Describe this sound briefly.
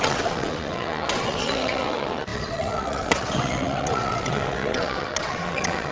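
Badminton racquets striking a shuttlecock in a doubles rally.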